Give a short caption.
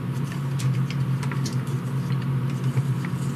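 Scattered small clicks and ticks of screws, a screwdriver and carbon-fibre frame parts being handled as a drone frame is screwed closed, over a steady low hum.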